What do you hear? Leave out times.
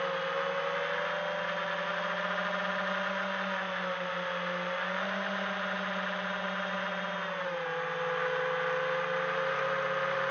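Homebuilt FPV quadcopter's four T-Motor Velox 2306 2400 kv brushless motors whining steadily in flight.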